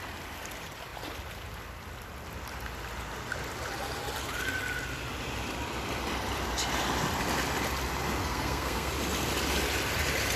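Small waves washing over a rocky shore: a steady rush of surf that grows a little louder toward the end.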